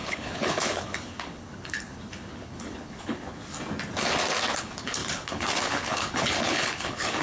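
Crinkling of a plastic potato chip bag being handled, mixed with the crunch of chips being bitten and chewed, in irregular bursts, the loudest about four seconds in.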